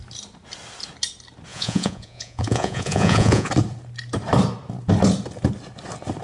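Fingers picking at and tearing tape off a cardboard box, with scratchy rustles and knocks of the cardboard being handled, busiest in the second half and with one sharp snap about four seconds in.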